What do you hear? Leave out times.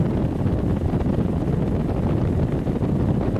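Vortex S-Line inline duct fan running: a steady, low rush of moving air with no distinct tones.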